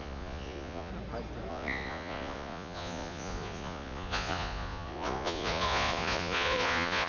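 Table tennis ball struck back and forth in a rally, sharp pings roughly a second apart, then spectators break into applause for the last couple of seconds as the point ends. Crowd voices murmur underneath.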